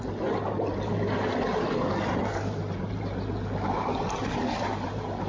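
Water sloshing and splashing against the hull of a drifting boat, in irregular swells, over a steady low hum.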